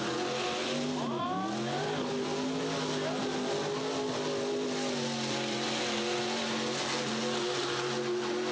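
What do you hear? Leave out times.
Mud-bog truck engines running hard at high revs through a mud pit.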